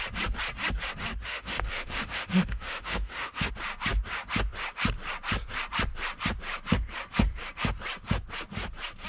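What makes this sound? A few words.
hand saw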